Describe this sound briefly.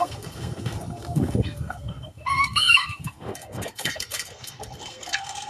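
Hens clucking and calling as they peck grain from a metal tray feeder, with many short sharp pecking clicks.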